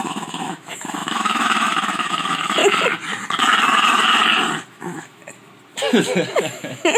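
French bulldog making annoyed growling grumbles: three long, rough, drawn-out growls in a row, then after a short pause a string of short whining grumbles that bend up and down in pitch near the end.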